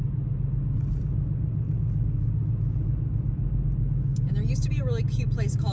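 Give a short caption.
Steady low rumble of a car's engine and tyres, heard from inside the cabin while driving along a road.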